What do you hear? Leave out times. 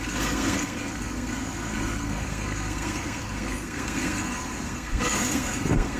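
Engine of a pile-driving rig's winch running steadily while a precast concrete pile is hoisted.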